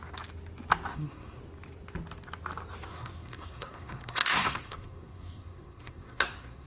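Scattered light clicks and taps of a model locomotive being handled, with a short rustling scrape about four and a half seconds in.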